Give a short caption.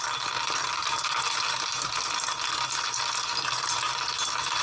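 Dense, rapid crackling of many tiny pops from manganese heptoxide micro-explosions in a beaker of ethanol over sulfuric acid, steady throughout and high-pitched, like frying. The ethanol has self-ignited and is burning.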